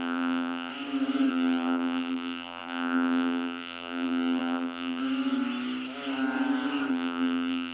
Ban Na Tin (Krabi Province) - Toads and Frogs singing during the night
During the night in the small village of Ban Na Tin (Krabi Province), after the rain, toads and frogs are happy and singing.
Recorded by an ORTF Setup Schoeps CCM4x2 in a Cinela Windscreen
Recorder Sound Devices 633
GPS: 8.0651833, 98.8099667
Sound Ref: TH-181015T03
อ.เมือง Krabi, Thailand